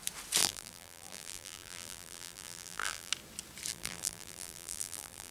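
Dry grass-clipping mulch crackling and rustling as it is pressed and handled by hand: a string of short crackles, the loudest about half a second in and another about three seconds in.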